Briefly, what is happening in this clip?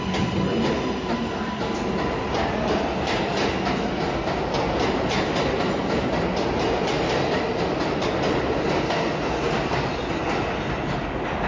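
R142A subway train accelerating out of an underground station, its wheels clicking rapidly over the rail joints under a steady rumble.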